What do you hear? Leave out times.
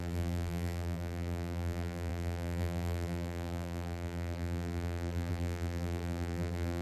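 Sea surf washing against shore rocks, a steady rushing with wind buffeting the microphone.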